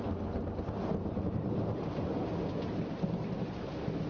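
Rain falling with a long, low thunder rumble underneath that stays steady throughout.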